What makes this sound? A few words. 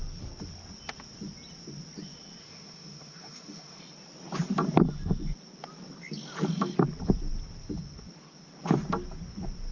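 kayak paddle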